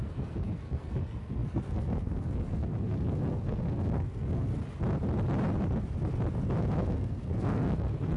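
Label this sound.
boat engine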